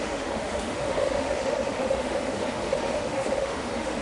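Aquarium water bubbling steadily as air from a sponge filter and an air stone breaks the surface, over a steady low hum.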